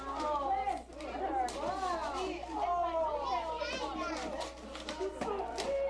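Young children's high-pitched voices chattering and calling out over one another, rising and falling in pitch without a break.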